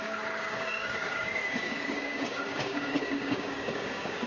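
Trenord passenger coaches rolling past close by, with a steady rumble of wheels on rail and thin, high-pitched wheel squeal over it. A single sharp click comes a little under three seconds in.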